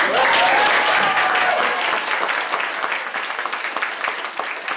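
Audience applauding, starting suddenly and loudest in the first two seconds, with one long drawn-out cheer from a voice over the clapping at the start.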